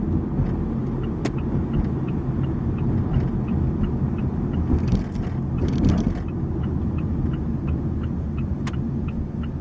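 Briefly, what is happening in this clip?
Car cabin road noise.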